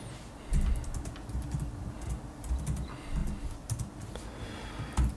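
Typing on a computer keyboard: uneven keystrokes while a line of code is entered.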